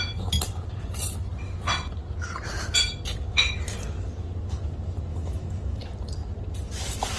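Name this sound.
cutlery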